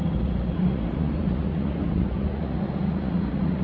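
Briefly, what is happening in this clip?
Vehicle moving steadily across a steel truss bridge: a constant low engine drone under even road and wind noise.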